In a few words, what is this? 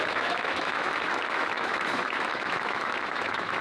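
applause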